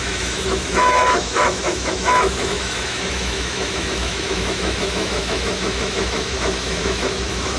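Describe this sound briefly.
Creality FDM 3D printer at work.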